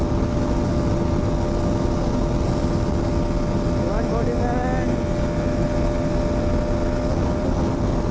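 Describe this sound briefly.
Motorcycle engine running at a steady high speed on the highway, holding an even pitch throughout, under heavy wind rush on the microphone.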